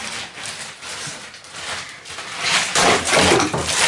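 Bagged ice cubes rustling and clinking, then, about three seconds in, louder clattering and splashing as the ice is tipped into a bathtub of water.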